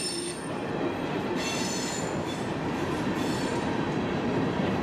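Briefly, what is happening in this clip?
Freight train of open-top hopper cars rolling past close by: a steady rumble with wheels clicking over the rail joints.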